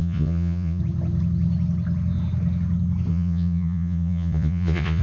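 A motor's steady low hum, unchanging in pitch, with a few light clicks and rattles near the end.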